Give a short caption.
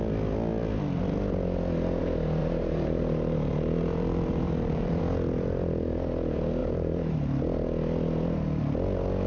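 Yamaha WR250F dirt bike's single-cylinder four-stroke engine running under way, its pitch rising and falling over and over as the throttle is opened and closed, with short dips several times.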